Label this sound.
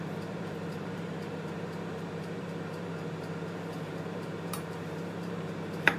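cutlery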